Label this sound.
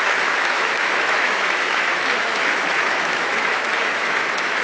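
applause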